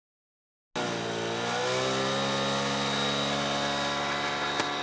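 Motorcycle engine running steadily, its exhaust blowing into a balloon fitted over the silencer; the sound starts abruptly about a second in and holds an even pitch.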